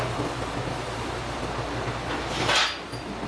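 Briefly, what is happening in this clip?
Metal hand tools clanking as they are picked up and handled at a workbench.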